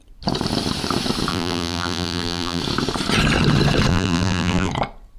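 Water bubbling and gurgling, growing louder about three seconds in, then stopping; a short, sharp burst follows just before the end.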